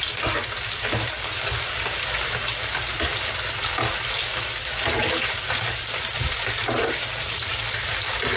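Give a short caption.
Bacon sizzling on an electric griddle: a steady frying hiss broken by frequent irregular sharp pops and clicks, as the strips are turned with metal tongs.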